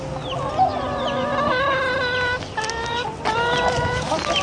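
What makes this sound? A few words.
chicken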